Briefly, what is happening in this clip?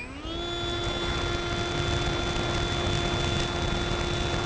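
Parkzone F-27Q Stryker's electric motor and pusher propeller running, a steady whine with air rushing past.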